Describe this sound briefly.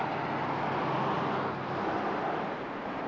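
Street traffic: cars driving past one after another, each swelling and fading, with engine hum underneath.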